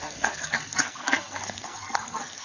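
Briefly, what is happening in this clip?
A large flock of mallards quacking, many calls overlapping without a break.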